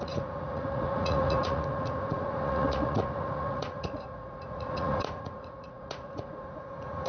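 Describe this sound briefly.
Stick (MMA) welding arc from a Benz MMA 120 inverter welder set to about 80 amps, crackling and sputtering on steel and dropping out and restriking several times. A steady high whine runs underneath.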